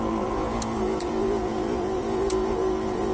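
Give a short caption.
Electric pump of a backpack crop sprayer running steadily while fungicide is sprayed, a hum with a slightly wavering pitch. A few sharp clicks stand out over it.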